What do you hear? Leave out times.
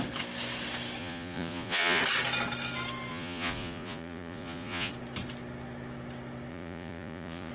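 Microwave oven running with a steady hum while small xenon light bulbs inside it arc and pop.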